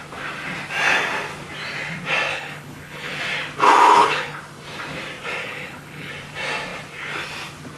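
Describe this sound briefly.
A man breathing hard while exercising.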